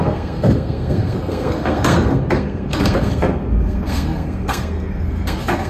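Freight elevator's slatted gate being pushed down by hand, rattling in its track with a string of sharp clanks, the loudest about one and a half seconds in.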